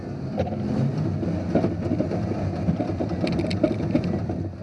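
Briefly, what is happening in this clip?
Off-road vehicle crawling slowly up a rocky climb, its motor running steadily and swelling in stretches under load.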